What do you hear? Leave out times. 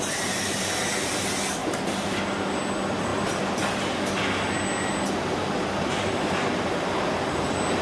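Steady industrial machinery noise with a low hum from a robotic car-dashboard cutting and finishing cell, broken by two sharp hisses of compressed air.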